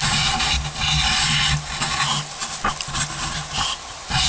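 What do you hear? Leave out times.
White-tailed deer nosing and rubbing against a trail camera right at its microphone.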